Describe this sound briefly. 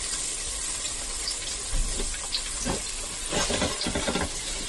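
Batter-coated Tootsie Rolls deep-frying in hot oil in an electric deep fat fryer: a quiet, steady sizzle with many small pops and crackles.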